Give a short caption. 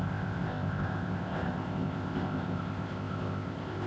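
CAT C7 diesel engine of a Blue Bird Vision school bus heard from inside the passenger cabin as the bus drives, a steady low drone with road noise.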